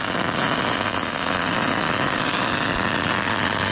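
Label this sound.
welder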